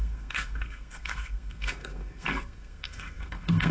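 Small clicks and rustles from a hot glue gun and a strip of glitter craft foam being handled while glue is laid on. There are about half a dozen scattered ticks, then a brief louder sound near the end.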